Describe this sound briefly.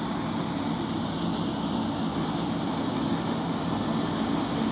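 New Holland CR8.90 combine harvesting soybeans: its engine and threshing machinery run in a steady drone that grows gradually louder as it approaches.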